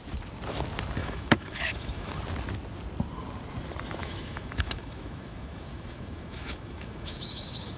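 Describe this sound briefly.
Light rustling and small clicks of hands and a knife working in moss, cutting chanterelle stems and dropping the mushrooms into a plastic bucket, with a couple of faint bird chirps.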